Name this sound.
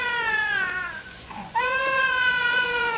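meowing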